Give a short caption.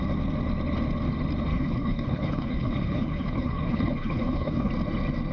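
ATV engine running steadily while riding along a dirt and gravel track, heard from the handlebars.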